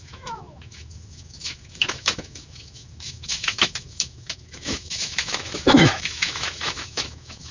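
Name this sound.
spray paint can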